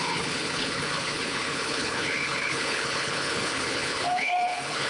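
Steady steam hiss from a GWR pannier tank steam locomotive standing at the platform. A few short high chirps cut through it, the loudest about four seconds in.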